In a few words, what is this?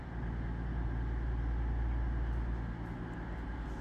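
diesel train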